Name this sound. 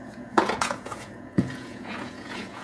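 spoon stirring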